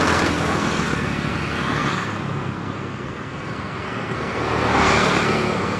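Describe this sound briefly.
Road traffic passing.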